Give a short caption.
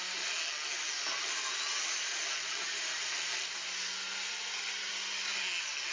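Angle grinder with a sanding disc sanding a wooden frame: a steady high hiss over the motor's hum, which wavers in pitch as the disc is pressed on the wood.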